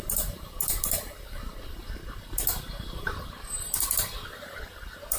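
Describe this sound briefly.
Sharp, separate clicks from a computer mouse and keyboard at uneven spacing, some in quick pairs, as lines are picked one by one with the trim command.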